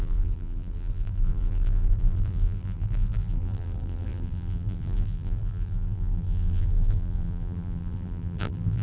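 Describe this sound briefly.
Car driving slowly, heard from inside the cabin: a steady low rumble of engine and road noise, with a few sharp clicks.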